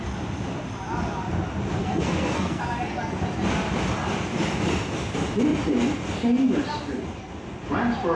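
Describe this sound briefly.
An R142 subway car running along the track, with the steady rumble and rattle of the wheels and car body.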